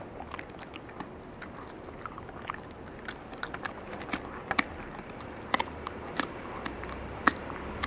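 Husky chewing a crunchy dog treat with its mouth open: a run of irregular crunches and clicks, the loudest about seven and a half seconds in.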